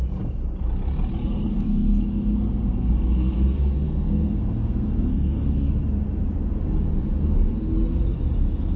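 Car engine and road noise heard from inside the cabin as the car pulls away from a stop and drives on slowly. The rumble grows louder about half a second in, and a few faint clicks come near the start.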